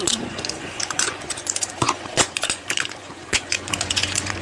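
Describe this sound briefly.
Plastic surprise-egg packaging handled close to the microphone: scattered clicks and taps.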